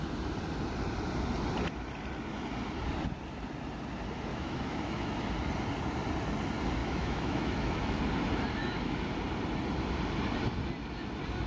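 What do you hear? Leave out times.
Steady rushing noise.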